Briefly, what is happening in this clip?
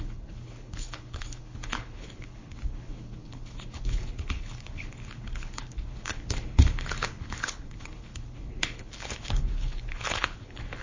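Gloved hands working hot poured sugar on a silicone baking mat: irregular sticky crackling, peeling and crinkling as the cooling sugar is lifted off the mat and folded, with a few sharper clicks. A low steady hum runs underneath.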